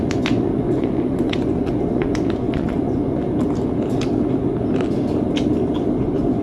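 Chewing and biting on a packaged snack poultry foot, bones and all, heard as scattered sharp crunches over a steady low hum.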